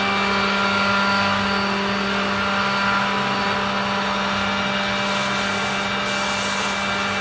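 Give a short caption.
Andreoni Standard 12 multi-spindle copy-milling machine (pantograph router) running, its cutters milling wooden blocks to a template. It makes a steady whine of several held tones over a constant rushing noise.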